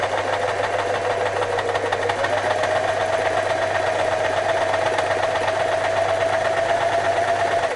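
Singer FM 2250 electric sewing machine running steadily at speed, stitching a buttonhole. Its motor hum steps up slightly in pitch about two seconds in, and the machine stops suddenly near the end.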